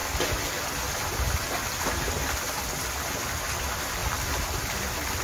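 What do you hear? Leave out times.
Steady rushing, water-like noise with low wind buffeting on the microphone.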